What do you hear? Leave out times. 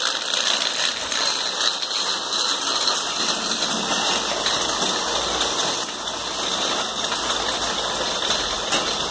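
Small electric gearmotors of a rover prototype running its 3D-printed wheels, the gearboxes whirring with a steady high whine and a ratchety, gear-grinding buzz.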